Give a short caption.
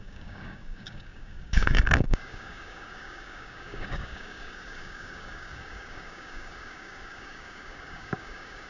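A shallow, rocky river rushing over stones in a steady, even wash.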